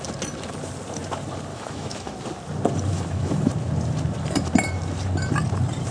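Wind rumbling on the microphone while moving on foot, with hurried footsteps and a few sharp clicks and knocks of gear; the rumble gets louder about two and a half seconds in.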